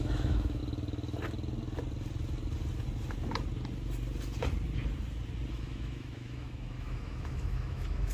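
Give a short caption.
An engine running steadily, with a few sharp clicks over it.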